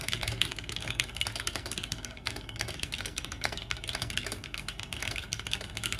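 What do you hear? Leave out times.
Fast, continuous typing on a polycarbonate TGR Alice mechanical keyboard at about 116 words a minute. It has lubed C3 Tangerine linear switches with 60 g springs on a copper plate, GMK keycaps, and a Holy Panda spacebar.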